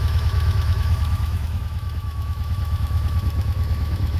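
Air-cooled VW Beetle 1.9-litre naturally aspirated flat-four with twin Weber 48 IDF carburettors idling steadily, heard close at the open engine bay. Under the even low rumble a thin steady whine runs.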